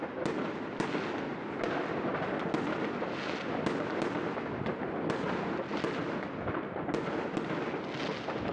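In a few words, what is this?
fireworks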